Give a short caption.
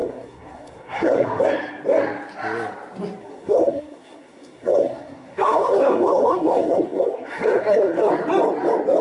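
Dog barking and yipping in quick, repeated runs.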